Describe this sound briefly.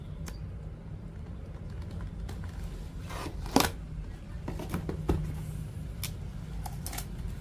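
A cardboard smartphone box being handled as the phone is lifted out of it.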